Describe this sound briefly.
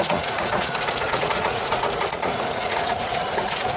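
An electric winch motor whirring steadily as it drags a seized-up old Ford Cortina out of the undergrowth toward a trailer, with branches and brambles crunching under the car.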